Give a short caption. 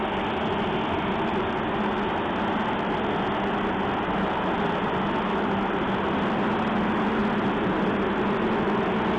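Grain dryer fans running: a loud, steady rush of air.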